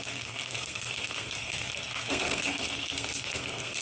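Koozh vathal (homemade rice-flour fryums) deep-frying in hot oil: a dense, steady crackling sizzle, with a few sharper pops and clicks through it.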